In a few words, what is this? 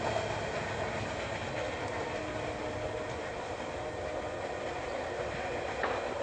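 freight train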